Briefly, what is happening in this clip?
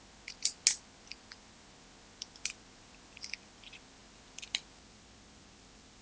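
Raw shrimp shell being peeled off by hand: a few faint, crisp clicks and crackles in small clusters as the shell segments come away.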